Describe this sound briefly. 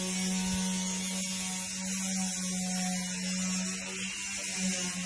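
A steady low buzzing hum from a motor or machine, unbroken throughout, with a constant high hiss over it.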